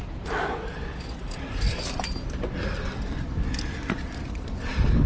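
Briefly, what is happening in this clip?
Metal climbing gear, carabiners and cams on a harness rack, clinking and jangling as the climber moves.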